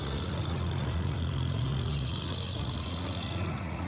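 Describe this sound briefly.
Wheel loader's diesel engine running steadily as the loader works beside a dump truck: a low, even drone with a hiss over it.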